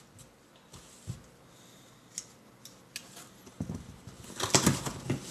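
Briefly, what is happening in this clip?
A cardboard parcel being opened and unpacked by hand. First come scattered clicks and knocks of handling.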